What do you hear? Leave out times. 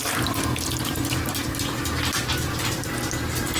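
A spatula scooping a wet chili-and-hot-dog meat mixture and dropping it into a glass baking dish: faint wet plops and a few light clicks, over a low steady hum.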